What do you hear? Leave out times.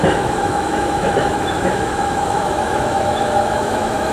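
Singapore MRT train heard from inside the carriage while moving, a steady rolling rumble and hum with two sharp knocks from the wheels on the track.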